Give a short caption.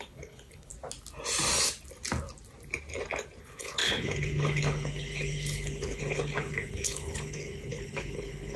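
Close-up mouth sounds of a person eating spaghetti: slurping the strands off a fork and chewing.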